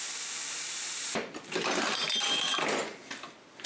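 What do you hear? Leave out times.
Belt grinder grinding a steel dagger blade.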